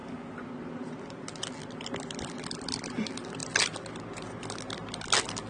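A small thin plastic bag crinkling as it is handled and opened by hand, with many small crackles and two louder ones about three and a half and five seconds in.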